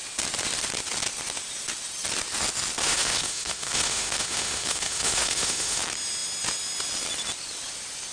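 Pencil scratching on a drawing board in short strokes and quick scribbled shading, with a longer scratchy stretch about three seconds in and a few light taps.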